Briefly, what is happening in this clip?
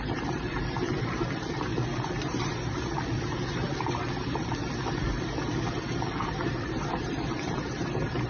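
Pot of water at a rolling boil with pork back bones in it: a steady bubbling hiss, with a few light taps.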